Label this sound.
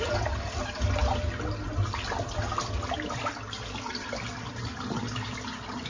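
sink tap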